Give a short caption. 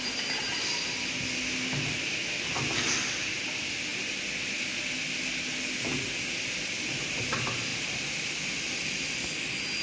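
Steady hiss and hum of workshop machinery.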